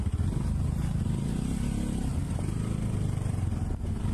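Motorcycle engine running steadily as the bike rides along, a dense low rumble heard from the rider's seat.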